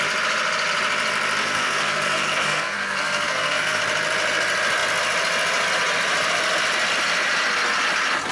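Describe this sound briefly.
Land Rover 88 Series III engine running as the vehicle backs up the driveway toward the microphone.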